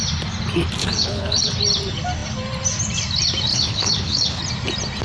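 Small birds chirping in many quick, short calls over a steady low rumble of outdoor background noise. A sharp click comes about three and a half seconds in, and another just before the sound cuts out completely for a moment near the end.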